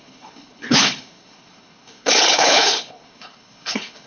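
A man's breath and throat noises close to the microphone: a brief sharp one about a second in, then a longer breathy exhale past the middle.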